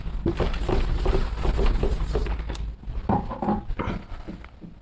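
Soft, irregular taps and scuffs of a person working at a whiteboard, over a low rumble; they fade out near the end.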